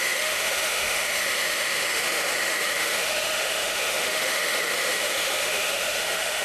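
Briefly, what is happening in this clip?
Handheld hair dryer blowing steadily, a continuous rush of air over a faint motor hum, swelling and easing slightly as it is moved about over the plate. It is drying wet Mod Podge glue on a decoupage napkin.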